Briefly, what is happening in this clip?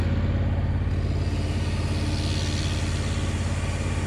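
Commercial lawn mower engine running steadily at a constant speed, a continuous even hum with no change in revs.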